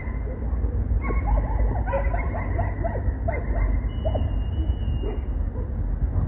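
Repeated short calls from an animal over a steady low rumble, with a brief steady high tone about three and a half seconds in.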